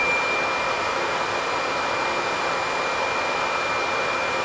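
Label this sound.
leaf blower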